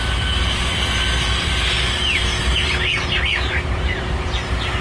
湖埔路, Lieyu Township - Birds singing
Birds singing, Traffic Sound, Dogs barking
Zoom H2n MS+XY
金門縣 (Kinmen), 福建省, Mainland - Taiwan Border, 4 November 2014, 08:18